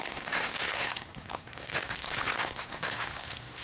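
Foil trading-card pack wrapper crinkling as it is handled, in irregular crackles.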